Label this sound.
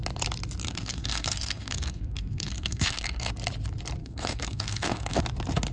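card pack wrapper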